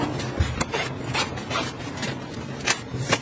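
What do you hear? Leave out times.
Hands rubbing, folding and pressing a nylon packing cube.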